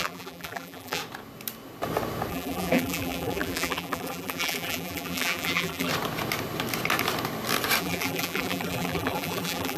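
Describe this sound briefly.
Thin printed cardboard of a paper-craft bingo drum being handled and fitted together: rustling and scraping of card, with small clicks and taps as a plastic axle and handle are pushed into the cardboard frame.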